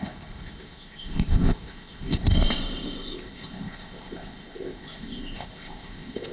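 A few sharp knocks about a second in, then a clink with a short metallic ring a second later. The rest is faint background.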